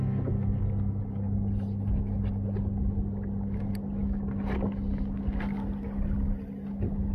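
Small waves slapping against a plastic sit-on-top kayak hull in the wind, with a few sharp knocks and a steady low hum underneath.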